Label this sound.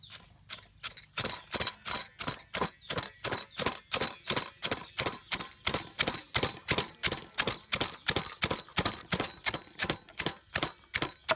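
mortar and pestle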